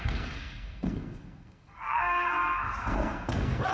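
Thuds and knocks from a choreographed wooden-sword fight: bare feet stamping and landing on a wooden gym floor, ringing in the large hall. About two seconds in, a loud shout lasting about a second, a fighter's cry, followed by two more sharp thuds near the end.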